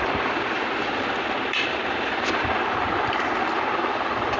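A metal spoon stirring chopped raw mango and spice powder in a stainless steel bowl, with a sharp clink of spoon on bowl a little under two seconds in and a few fainter clinks after, over a steady hiss.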